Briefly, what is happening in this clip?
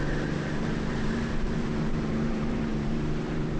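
Center console boat's engines running at speed with a steady drone, over the rushing splash of its hull through rough chop.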